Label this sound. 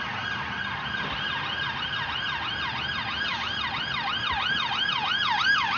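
siren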